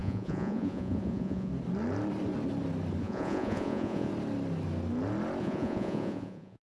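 Car engine revved four times, each rev rising in pitch and falling back, then cut off abruptly.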